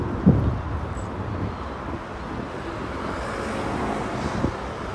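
City street ambience: a steady wash of car traffic noise, with a sharp knock about half a second in and a softer one near the end.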